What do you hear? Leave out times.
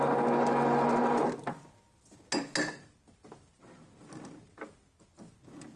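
RIDGID 535 pipe-threading machine running steadily.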